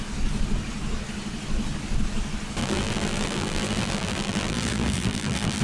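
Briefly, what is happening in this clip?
A knife scoring slits through the scaly skin of a black pomfret on a steel tray.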